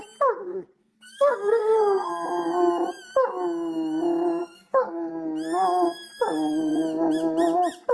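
Irish wolfhound howling: a string of drawn-out howls, each a second or two long, each opening on a higher note and dropping into a steady held tone, with short breaks between them.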